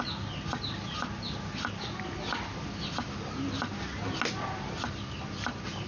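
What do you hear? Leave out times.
Kitchen knife slicing a carrot on a wooden chopping block.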